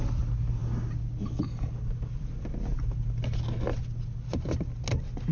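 Trunk trim panel and padding being pushed back into place by hand, with a plastic push-pin clip pressed in: scattered short clicks and scuffs over a steady low hum.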